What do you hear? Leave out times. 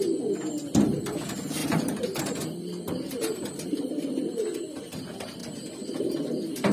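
A group of caged king pigeons cooing continuously, many low warbling coos overlapping one another.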